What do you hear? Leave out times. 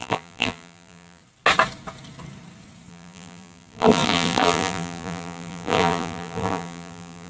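Steel spatula knocking and scraping against a nonstick kadai as freshly ground spice paste is stirred and fried in hot oil. It comes as a series of sharp clicks.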